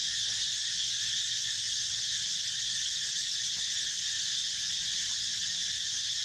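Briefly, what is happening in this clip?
Steady, unbroken high-pitched hiss of an insect chorus.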